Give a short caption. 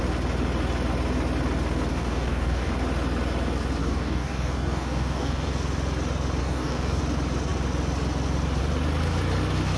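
Farm tractor's diesel engine running steadily under load while mowing through tall grass.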